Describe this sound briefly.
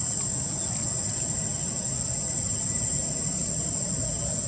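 A chorus of insects sounding one steady, high-pitched tone over a low, steady rumble.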